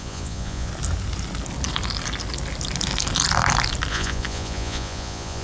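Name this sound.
pouring liquid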